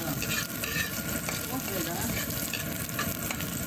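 Sliced shallots and garlic sizzling in a steel wok, stirred with a metal spatula that scrapes and taps against the pan.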